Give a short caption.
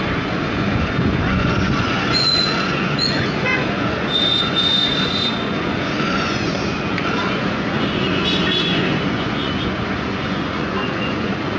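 Busy street traffic noise, with vehicle horns beeping several times.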